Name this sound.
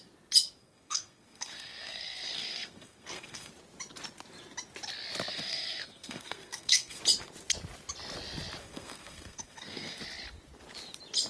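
leaf litter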